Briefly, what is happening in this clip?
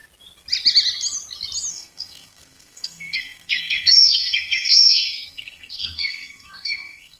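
Morning birdsong: several songbirds singing and chirping in overlapping, quickly gliding phrases.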